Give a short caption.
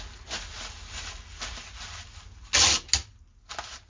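Plastic bubble wrap rustling and crinkling as it is wrapped by hand around a ceramic muffin pan, with several sharp clicks and knocks scattered through the handling.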